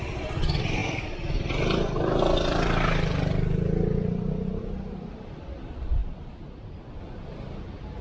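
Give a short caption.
City street traffic ambience of passing cars and motor scooters.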